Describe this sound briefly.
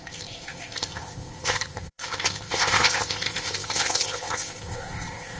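Water splashing and dripping in short, irregular bursts.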